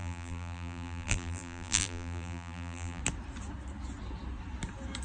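Small handling sounds of a float fishing rig worked between the fingers: four or five short, sharp clicks and ticks of the line, rubber stoppers and float, over a low steady hum.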